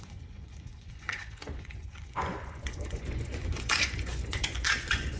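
Eggs being cracked and dropped into a pan of thick tomato sauce: faint scattered cracks and crackles of eggshell, sharper and more frequent in the second half.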